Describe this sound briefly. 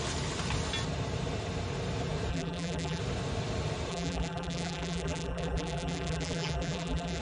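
Thin-sliced pork belly frying in a pan with a steady sizzle, with a few light clicks from a spatula against the pan.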